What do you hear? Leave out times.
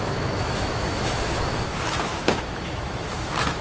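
Large fresh banana leaves rustling and scraping as they are handled and laid over bamboo poles, in a series of short sharp rustles over a steady hiss.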